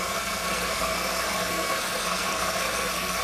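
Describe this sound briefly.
Vertical milling machine running steadily with an end mill in the spindle: an even motor hum with a steady whine over it, unchanging throughout.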